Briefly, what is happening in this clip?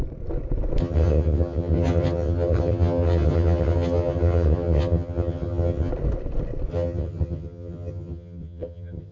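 Wind buffeting the microphone of a moving action camera, with scattered rattling clicks and a steady low drone as it travels over a gravel dirt track.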